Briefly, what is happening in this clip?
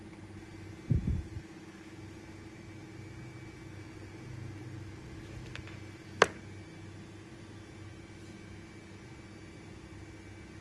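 Steel pliers and thin steel wire giving a handful of sharp metallic clicks as the wire is twisted into a loop.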